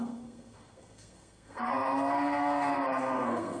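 A cow mooing once: a single long, low call of about two seconds that rises slightly in pitch and then falls, starting a little under halfway through.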